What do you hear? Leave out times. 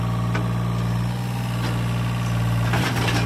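Yanmar mini excavator's diesel engine running steadily while the bucket breaks into an old wooden garage: scattered cracks and knocks of splintering boards and falling debris.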